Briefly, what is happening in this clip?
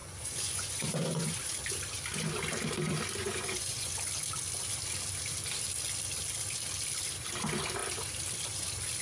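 Kitchen tap running into a stainless-steel sink as raw chicken wings are rinsed by hand, with scattered knocks and splashes from handling the wings and plastic bowls.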